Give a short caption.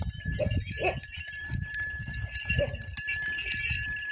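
A string of small brass bells (changali) on a bullock's neck jingling and ringing as the animal moves.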